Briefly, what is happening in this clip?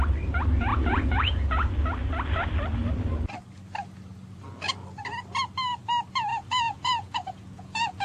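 Animal calls from a lure track sold as a perentie caller.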